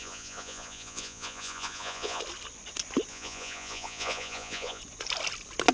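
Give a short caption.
Splashing of a hooked fish thrashing at the water's surface as it is reeled in, with scattered small clicks of rod and reel.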